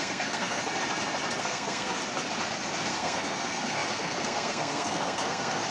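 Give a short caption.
Goods train of tank wagons rolling past close by: a steady rumble and clatter of steel wheels on the rails.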